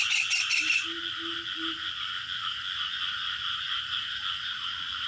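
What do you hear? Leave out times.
Evening chorus of frogs and crickets, a steady, dense shrill drone.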